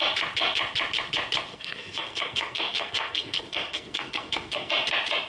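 Chef's knife slicing an onion on a wooden cutting board: quick, even knocks of the blade on the board, about six a second, with a short break about one and a half seconds in.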